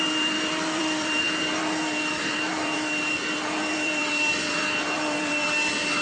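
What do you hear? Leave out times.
BLACK+DECKER cordless lithium Dustbuster hand vacuum running over carpet: a steady motor whine over a suction hiss. Its pitch sinks slightly as the battery runs flat.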